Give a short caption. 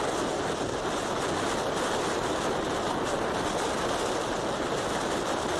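Steady rush of wind and road noise from a vehicle travelling at speed, even and unbroken throughout.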